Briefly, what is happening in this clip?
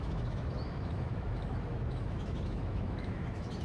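Outdoor ambience.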